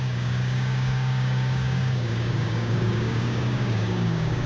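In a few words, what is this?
car engine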